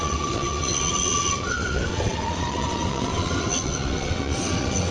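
Amsterdam metro train running past along the elevated track: a low rumble with high whining tones that shift in pitch about halfway through, and one sharp click near the middle.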